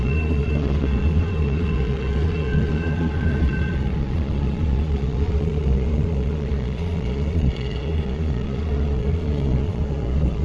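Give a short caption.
Steady low rumble of diesel switcher locomotives working out of view, with a constant hum running through it.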